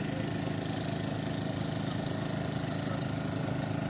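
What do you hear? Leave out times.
An engine running steadily at an even speed throughout, with a constant hum.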